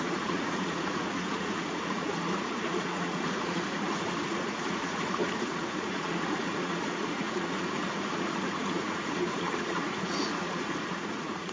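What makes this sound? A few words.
creek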